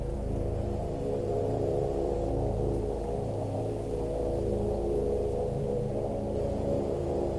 Kings, Subd. B, NS, Canada - Helicopter resonating the hills and blue Jays
This helicopter flew over several time while we were here. Sometimes its drone reverberated in the hills. In the quiet between Blue Jays chattered.